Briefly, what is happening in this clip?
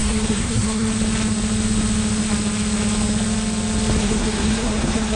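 Model airplane's motor and propeller running at a steady cruise throttle, heard from a camera on board: a constant drone at one pitch with wind rushing over the microphone.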